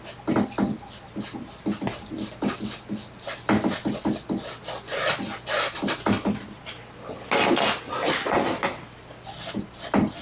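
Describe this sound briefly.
Paintbrush working acrylic paint onto a stretched canvas: a run of quick dabs and taps.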